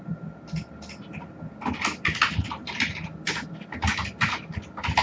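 Typing on a computer keyboard: a few scattered key clicks, then a quick run of faint clicks starting about two seconds in and stopping near the end.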